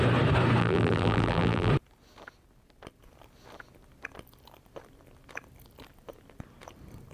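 A loud steady low droning hum that cuts off suddenly about one and a half seconds in. Then faint chewing and crunching of cabbage balls, with small sharp clicks of a fork on a plate.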